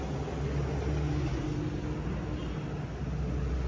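A nearby motor vehicle engine running steadily, a low, even drone.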